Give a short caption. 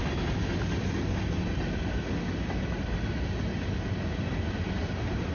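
Freight train of covered hopper cars rolling past, a steady loud noise of steel wheels running on the rails.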